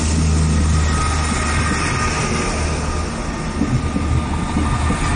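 South Western Railway Class 158 and 159 diesel multiple units running past close by: a steady low diesel drone with wheel and rail noise and a faint thin whine above it. A few short knocks come about three and a half seconds in.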